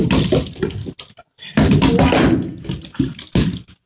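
Plastic water bottles being flipped and landing on the floor: a run of dull knocks and thunks.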